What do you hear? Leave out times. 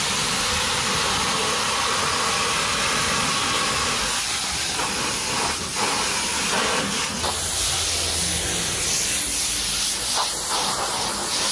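High-pressure water jet from a pressure-washer lance hissing steadily as it sprays against a car's wheel and bodywork.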